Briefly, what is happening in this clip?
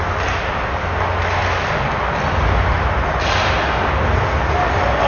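Ice rink ambience: a steady low hum under the arena's noise, with faint clacks of sticks and puck from play at the far end.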